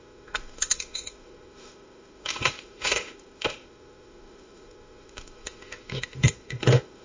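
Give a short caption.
Light plastic clicks and taps from handling a small nail powder palette with a clear hinged lid, long gel nails tapping on its plastic case, in scattered little groups.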